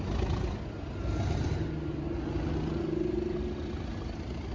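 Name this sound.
diesel locomotive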